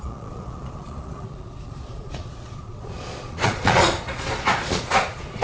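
A faint steady hum. About three and a half seconds in comes a run of loud, sharp scrapes and knocks: handling noise at a tarantula enclosure, of the kind made by opening its door.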